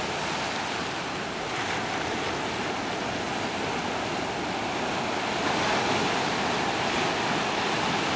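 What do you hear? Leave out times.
Small waves breaking against rocks and washing over a shallow sandy shore.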